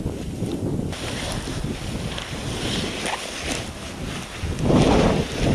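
Wind buffeting the microphone as a low rumble, surging in two louder gusts near the end.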